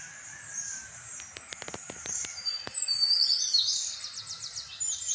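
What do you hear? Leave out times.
Songbirds chirping and singing: a steady mix of short high calls and quick trills.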